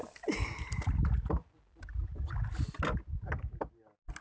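Low rumble with scattered knocks and clicks from handling around a small wooden fishing boat, broken twice by a brief silence.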